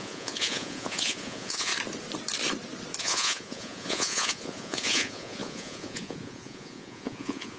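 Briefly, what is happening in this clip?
Sour green fruits being tossed and mixed by hand with salt and chili in a metal bowl.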